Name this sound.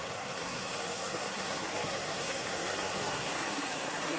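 tractor engine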